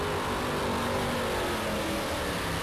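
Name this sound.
pulling truck engine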